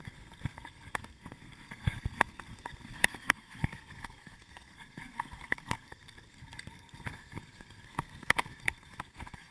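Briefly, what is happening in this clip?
Bicycle rolling along a snow-covered trail: a steady low rumble of tyres and wind on the microphone, with frequent sharp clicks and rattles as the bike jolts over bumps.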